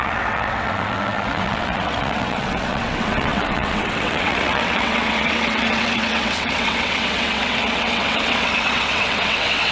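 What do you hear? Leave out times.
Diesel engine of an NJ Transit highway coach bus running as the bus drives past and away.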